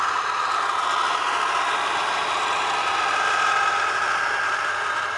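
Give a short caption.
A model railway railcar running along the layout track: a motor whine with wheel noise on the rails.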